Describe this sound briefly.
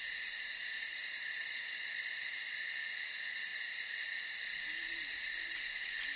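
Forest ambience: a steady, dense insect chorus with a fast, even high pulsing.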